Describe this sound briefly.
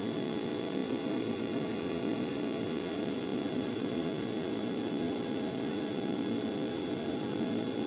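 Boeing 737-800's CFM56-7B turbofan at climb power, heard from inside the cabin beside the engine: a loud, steady drone of many held tones over a rushing hiss of air.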